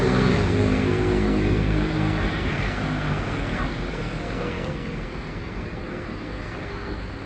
Beitou District - Commuting time street
in front of the Drinks and fried chicken shop, Commuting time street, Sony PCM D50 + Soundman OKM II